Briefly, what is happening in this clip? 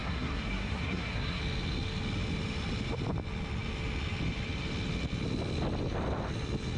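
Jawa Babetta 210 moped's 50 cc two-stroke single-cylinder engine buzzing steadily at cruising speed, its pitch holding constant, over a low rush of wind on the microphone.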